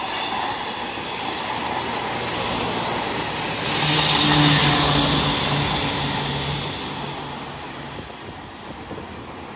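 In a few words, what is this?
freight train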